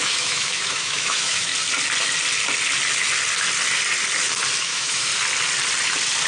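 Two whole pabda catfish sizzling steadily as they fry in well-heated mustard oil in a kadai, with a few light ticks of a metal spatula against the pan as the fish are turned.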